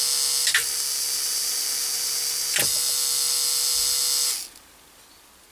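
Small worm-geared DC gearmotor of a home-made lathe compound-slide power drive running free with a steady whine. Two sharp clicks come about a second and about three seconds in, and the motor stops about four and a half seconds in.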